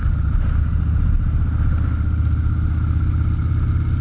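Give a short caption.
Motorcycle engine running at a steady speed, a continuous low drone.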